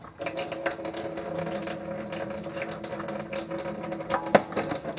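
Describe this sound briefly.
Kitchen work at a sink and stove: dishes, pots and utensils clinking and knocking over a steady hum.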